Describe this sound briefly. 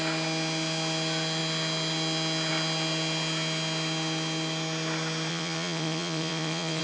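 Small DC spindle motor of a homemade desktop PCB milling machine running at a steady pitch while milling, a constant hum with a stack of overtones.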